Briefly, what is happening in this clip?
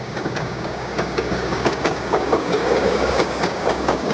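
A PESA-built ČD class 844 diesel multiple unit running past, its engine hum growing louder.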